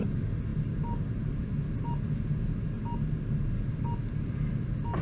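Bedside patient monitor beeping a short high tone about once a second, keeping time with the pulse, over a steady low hum.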